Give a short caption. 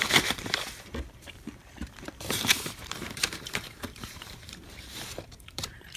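Plastic candy pouch crinkling and tearing as hands pull it open, in crackly bursts.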